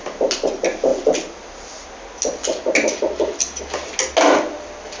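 Light, irregular knocks and clicks from handling cloth and objects on a wooden work table beside a sewing machine, with one louder knock about four and a half seconds in.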